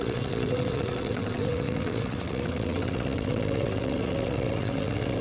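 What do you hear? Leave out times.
Small engine of a motorized bike running while it is ridden.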